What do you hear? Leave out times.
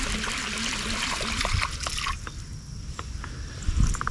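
Water trickling and splashing close to a kayak.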